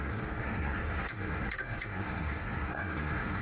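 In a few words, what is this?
machine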